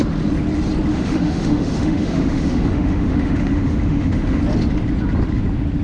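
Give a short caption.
Steady low rumble from riding a bicycle along a city street: wind buffeting the microphone, with tyre noise on the tarmac.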